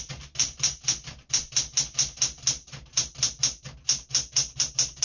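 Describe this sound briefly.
Fast touch-typing on a Smith-Corona Galaxie Deluxe manual typewriter set to low touch pressure.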